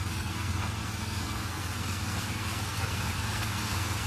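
Sugarcane harvester running as it cuts cane, with a tractor driving alongside: a steady diesel engine drone, a constant low hum under an even wash of machinery noise.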